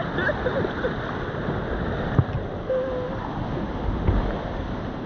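River water rushing and splashing, a steady noisy wash.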